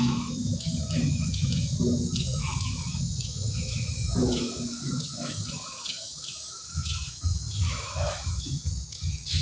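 Insects chirring steadily in the trees over an uneven low rumble.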